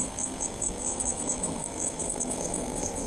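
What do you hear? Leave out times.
Week-old blue tit nestlings begging in the nest box.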